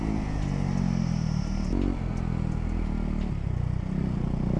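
Motorcycle engine running under way, its pitch shifting up and down a few times with the throttle, over a steady rush of wind.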